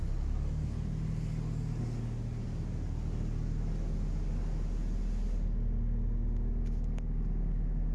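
An engine running steadily at idle, a low, even hum whose tone shifts slightly about five and a half seconds in.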